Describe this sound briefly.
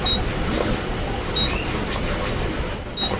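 Anycubic Photon touchscreen beeping at each button press.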